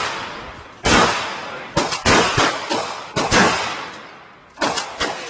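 Gunshots fired in a quick string, about one a second with some close pairs, each crack trailing off in a long echo.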